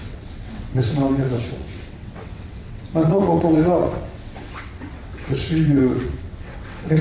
A conference about radicalism, made by Alain Grignard, an excellent islamologist. During a very too short hour, he explains how people could dive in a radicalism way of thinking. Recorded in the Governor's institution in Wavre.
Wavre, Belgium, January 2017